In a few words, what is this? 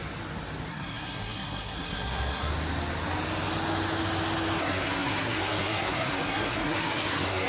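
engine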